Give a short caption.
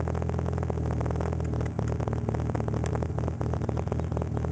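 Car engine idling with a rapid, even ticking, heard from underneath the car. The engine is running sluggishly after the car stood unused over the winter.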